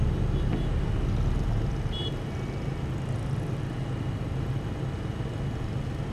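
Small motorbike's engine running steadily as it rides along a road, with the sound of passing car traffic.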